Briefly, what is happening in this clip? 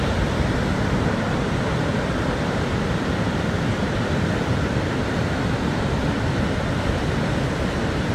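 Floodwater rushing and churning through a river weir, a steady noisy rush of water.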